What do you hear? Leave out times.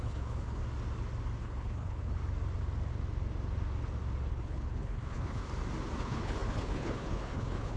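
Sea surf washing over shore rocks.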